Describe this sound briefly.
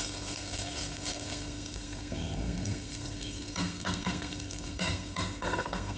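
Duck-egg omelette sizzling in a nonstick wok while a metal spatula scrapes and taps against the pan as it is folded.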